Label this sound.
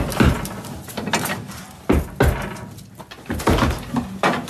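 stove door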